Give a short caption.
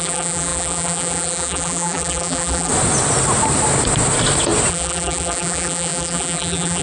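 Insects droning steadily at a high pitch.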